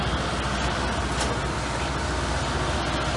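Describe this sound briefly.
Motor vehicle engine running with a steady low rumble.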